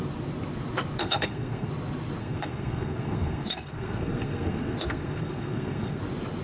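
Scattered sharp clicks and taps from kitchenware being handled: a quick run of about four about a second in, a faint tap, the loudest single click just past the middle, and one more a second later, over a low steady room hum.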